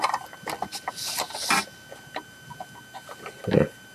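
Light clicks and rattles of plastic Lego pieces as a Lego Imperial Shuttle model is handled, with a brief rustle about a second in.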